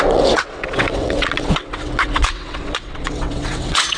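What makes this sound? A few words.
rifle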